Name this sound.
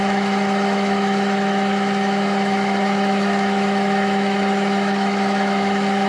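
lathe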